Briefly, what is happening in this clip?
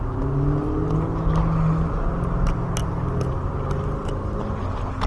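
Road traffic on a bridge: a steady rush of passing cars.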